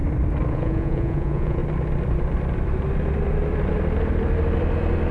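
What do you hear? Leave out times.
Motorcycle engine running under way on a ride.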